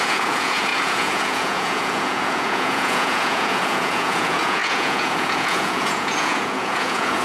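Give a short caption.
Volvo EC 700B HR demolition excavator's diesel engine running steadily under load while its hydraulic concrete shear crushes very hard, steel-reinforced concrete.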